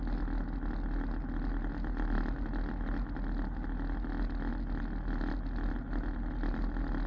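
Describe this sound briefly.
ATV engine running steadily under way along a dirt trail.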